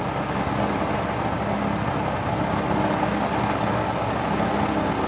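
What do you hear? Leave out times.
Lockheed C-130H Hercules's four Allison T56 turboprop engines running at taxi power, propellers turning.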